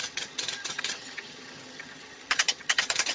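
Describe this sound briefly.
Bamboo slats clattering against a bamboo bench frame as they are laid and shifted into place.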